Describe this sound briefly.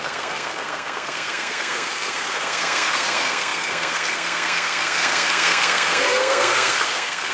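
X'Air microlight's engine and propeller running on the ground during a propeller RPM test.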